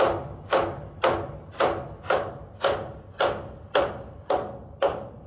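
Hammer driving nails into a metal joist hanger: eleven evenly spaced strikes, about two a second, each with a short metallic ring.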